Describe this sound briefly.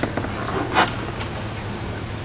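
Car audio amplifiers and their hardware being handled while they are pulled out: a few short knocks and rattles.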